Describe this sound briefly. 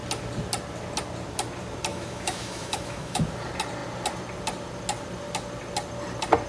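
Mechanical cuckoo clock ticking faintly and evenly, its pendulum escapement beating a steady rhythm.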